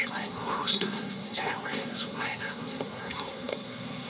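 A person whispering softly, with a few faint clicks: one about a second in and several more in the last second.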